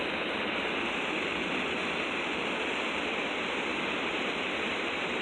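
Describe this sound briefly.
Water pouring over a low-head river dam's spillway and churning below it: a loud, steady rush of falling water.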